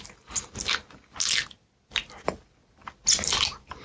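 Close-miked chewing and biting of a mouthful of instant noodles, in irregular bursts with short pauses. The busiest, loudest run of chews comes near the end.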